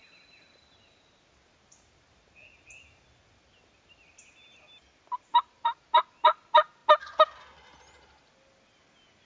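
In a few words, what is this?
turkey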